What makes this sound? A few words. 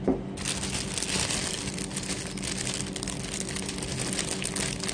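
handling noise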